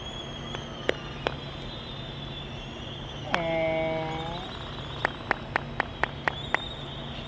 Laysan albatross dancing ... Sand Island ... Midway Atoll ... calls and bill clapperings ... open Sony ECM959 one point stereo mic to Sony Minidisk ... warm ... sunny blustery morning ...